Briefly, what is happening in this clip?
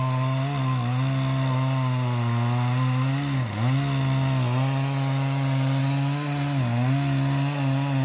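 Stihl MS 460 two-stroke chainsaw cutting into a jackfruit trunk at its base.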